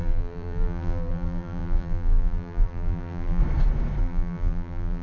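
Car cruising at highway speed, heard from inside the cabin: a steady low drone of engine and tyre noise.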